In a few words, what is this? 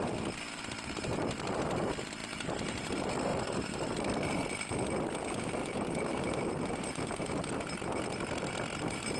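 chainsaw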